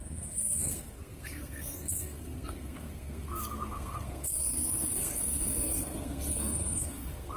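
Monkeys giving short, very high-pitched squeals several times, the loudest about halfway through, with two short lower steady calls between them over a steady low hum.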